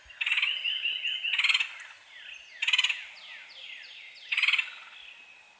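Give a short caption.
A woodpecker calling over and over.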